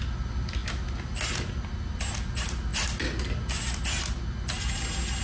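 Irregular metal clicks and clinks from a jaw-type puller being worked into place on a cast-iron fan pulley's hub, followed by a steady faint hiss from about four seconds in.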